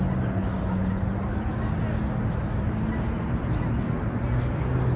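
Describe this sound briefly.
Outdoor ambience: a steady low hum over a constant low rumble, with a few faint high chirps.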